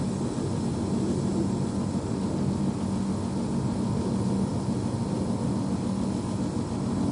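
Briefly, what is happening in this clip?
Split air conditioner outdoor unit running: a steady compressor hum under the whirr of its condenser fan. The unit is being run while refrigerant is let out of it, which the technician says was overcharged and not cooling.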